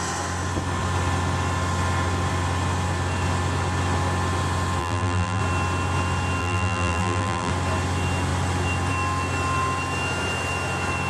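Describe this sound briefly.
A fire truck's engine runs its pump at a steady drone, feeding the hoses.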